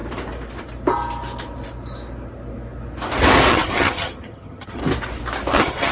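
A knock against a stainless steel mixing bowl, which rings briefly about half a second in. Then loud crinkling of a plastic bag of perlite as it is handled and opened, with a last crackle near the end.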